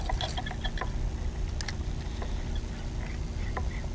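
Low steady rumble of water moving around a kayak, with a few light clicks and taps from handling fishing gear, most in the first second.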